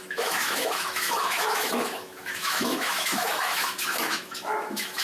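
A baby splashing water in a plastic baby bath tub, slapping the water with her hands in a run of irregular splashes.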